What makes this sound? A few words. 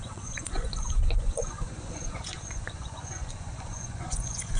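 pouring water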